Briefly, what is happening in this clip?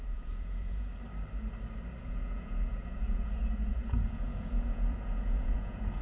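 Road noise inside a car's cabin as it pulls away from a stop.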